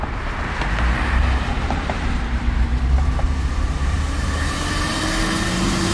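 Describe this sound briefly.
Jet airliner departing: a steady rumble.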